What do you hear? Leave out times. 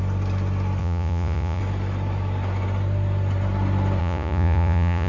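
Cormidi C1500 mini skid steer's engine running steadily as the tracked machine moves off.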